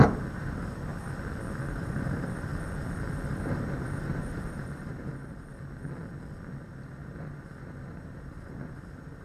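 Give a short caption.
Bunsen burner flame giving a steady rushing noise.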